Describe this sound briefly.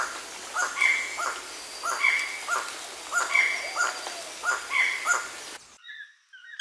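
Toucan calls in three spliced stretches.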